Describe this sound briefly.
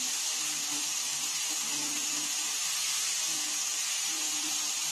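Electric angle grinder with a sanding disc running steadily against the edge of a palochina pine board, a motor whine under the hiss of the abrasive on the wood, the whine wavering as the disc is pressed on and eased off.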